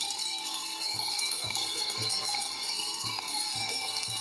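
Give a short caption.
Jingling of the bells and chains on the decorated harness of a team of dray horses pulling a wagon, steady throughout.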